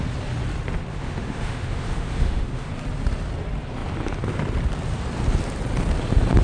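Low rumbling handling noise on the microphone while sheer curtain fabric is pulled across and lifted into a swag, with a few louder bumps near the end.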